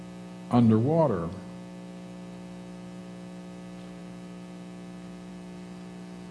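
Steady electrical mains hum with a stack of even overtones, after a man says one word about half a second in.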